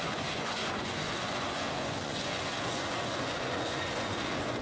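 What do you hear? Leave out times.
Boeing 737-800's CFM56-7B turbofan engines spooling up for takeoff.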